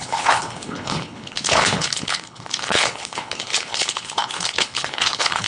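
Thin plastic blind-bag wrapper crinkling and crumpling in the fingers as it is worked open, an irregular run of crackles.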